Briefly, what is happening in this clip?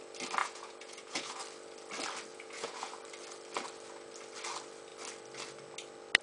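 Wooden chopsticks tossing a cabbage and wakame salad in a glass bowl.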